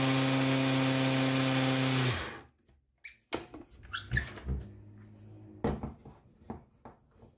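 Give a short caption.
Single-serve smoothie-maker blender motor running loud on thick chickpea purée for hummus.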